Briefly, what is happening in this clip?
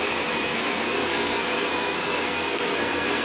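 Steady machine noise from running laser welding bench equipment: an even whirring air noise with a low hum and a few constant high tones, unchanged throughout.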